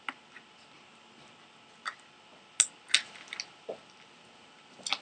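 Scattered small sharp clicks and taps of plastic Lego pieces being handled and pressed together, with a louder pair of clicks near the end.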